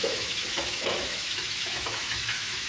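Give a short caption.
A wire whisk mashing boiled potatoes in a metal pot, with irregular clinks and scrapes against the pot. Under it runs the steady sizzle of ribeye steak searing in a pan.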